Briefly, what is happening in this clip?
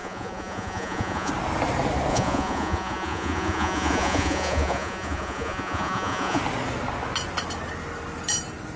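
Road traffic.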